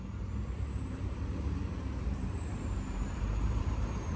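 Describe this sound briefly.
Alexander Dennis Enviro400 double-decker bus pulling in to a stop, its diesel engine running with a low rumble that grows louder as it approaches. A thin whine rises in pitch.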